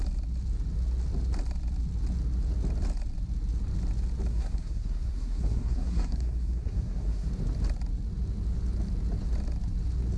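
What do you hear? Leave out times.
Steady low rumble of a car driving on a wet road, heard from inside the cabin, with faint ticks now and then.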